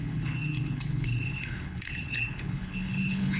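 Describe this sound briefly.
Workshop background: a steady low engine hum, with short high beeps coming irregularly and a few sharp clicks of small metal parts being handled.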